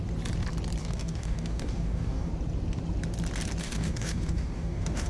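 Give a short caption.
Thin plastic snack bag crinkling in several short bursts as mixed nuts and beans are tipped out of it into a hand, over a steady low hum.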